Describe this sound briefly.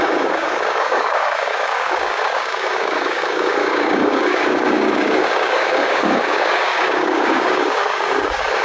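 Steady rush of wind and engine noise from a KTM RC 390 motorcycle on the move, swelling slightly now and then.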